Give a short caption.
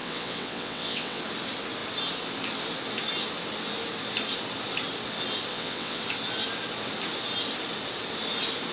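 A steady, high-pitched insect-like trill runs throughout. Faint soft taps come now and then as a kitten scampers and pounces on carpet.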